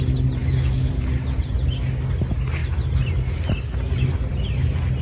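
Outdoor ambience with faint, scattered short bird chirps over a steady low hum, and a couple of soft thumps about two and three and a half seconds in.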